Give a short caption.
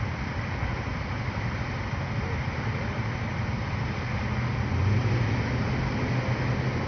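Steady highway traffic: engines and tyres hissing on wet pavement with a low rumble.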